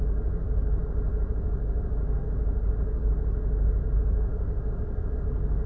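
Steady low rumble of a running engine, with a faint steady hum above it.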